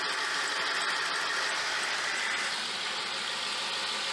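Ford 4.6-litre V8 idling steadily under the open hood, with a hiss that weakens about three seconds in.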